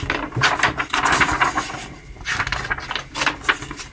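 Paper rustling and scraping as the pages of a picture book are turned and handled, in two spells of a second or so each.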